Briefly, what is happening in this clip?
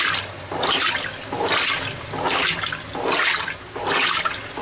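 Mueller Energy 8 kg top-load washing machine agitating a small load of white clothes in water.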